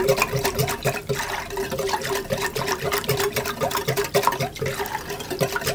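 A runny mix of orange juice, lemon juice, water, sugar and cornflour being stirred in a bowl to dissolve the cornflour: liquid swishing with a quick, irregular run of clicks from the utensil against the bowl.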